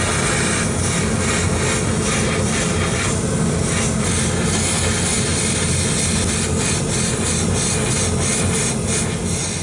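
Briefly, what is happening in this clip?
Gravity-feed airbrush spraying paint: a loud, steady hiss of air and paint from the nozzle, with many brief dips and surges as the trigger is worked.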